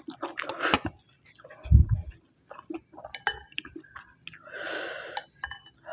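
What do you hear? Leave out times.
Close-miked eating of tapioca meatballs (bakso aci) and instant noodles in broth: wet chewing and mouth clicks with occasional noodle slurps.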